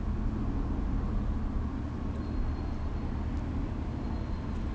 Veliuona, Lithuania, on the mound
small microphones placed in the stone altar on Veliuona mound